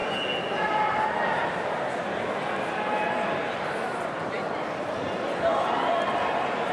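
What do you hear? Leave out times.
Spectators talking and shouting over one another, echoing in a large gymnasium during a wrestling bout.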